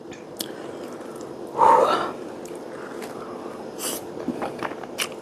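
Mouth sounds of eating stir-fried noodles: chewing and slurping, with wet clicks and smacks. A louder slurp comes about two seconds in, and the clicks grow busier in the second half as more noodles are sucked in from the chopsticks.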